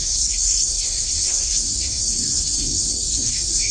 楓林路, Shimen Dist., New Taipei City - Seaside park
New Taipei City, Taiwan